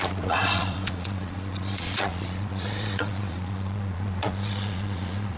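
About six sharp, irregularly spaced clicks and taps of a screwdriver against a small plastic wiring plug and its leads as they are handled, over a steady low hum.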